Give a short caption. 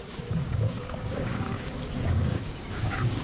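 Lions growling in repeated low bursts as they feed at a buffalo carcass.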